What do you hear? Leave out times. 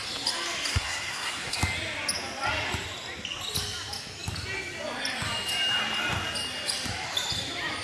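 Indoor basketball game: a ball bouncing on a hardwood court amid the chatter of players and spectators, echoing in a large hall, with a few short high squeaks.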